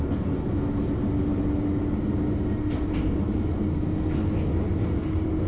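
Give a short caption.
Hankyu electric train running along the line, heard from the driver's cab: a steady rumble with a hum that slowly rises in pitch as it picks up speed, and wheels clicking over rail joints now and then.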